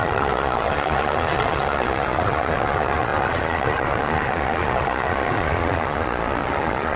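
Class 814 Regio Nova diesel railcar running away into the distance, a steady rumble that slowly fades.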